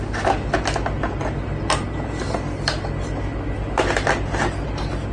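Light, irregular plastic clicks and knocks from a Nescafé Dolce Gusto Piccolo XS coffee machine being handled: the capsule holder being pushed into place, then the machine tipped over. A short cluster of clicks comes about three and a half seconds in.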